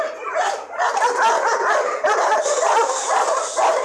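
Several dogs barking and yipping at once, the calls overlapping into a continuous din with no break.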